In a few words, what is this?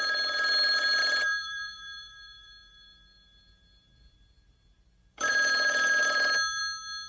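telephone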